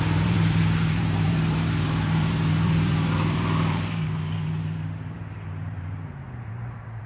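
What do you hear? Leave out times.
A car running: a steady engine hum with road noise that builds to a peak.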